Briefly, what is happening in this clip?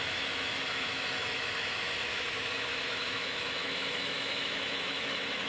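Kubota B3030 compact tractor's three-cylinder diesel engine running steadily under load, with the whir of its front-mounted snowblower's auger and impeller as it throws deep snow.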